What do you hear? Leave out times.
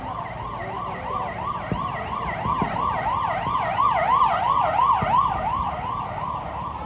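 Emergency vehicle siren on a fast yelp.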